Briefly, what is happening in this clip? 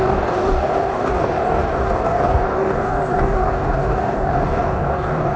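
A steady, engine-like motor hum with a fixed pitch.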